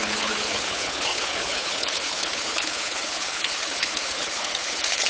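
Steady splashing and churning of water from a mass of carp thrashing in a crowded seine net, with a motor running low underneath. A brighter splash comes near the end.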